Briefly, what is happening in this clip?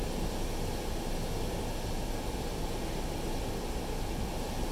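Steady low rumble of a vehicle driving at highway speed, heard from inside the cab: engine and tyre noise that holds even throughout.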